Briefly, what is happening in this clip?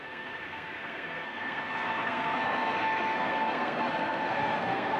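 EP20 electric locomotive pulling into the station past the listener.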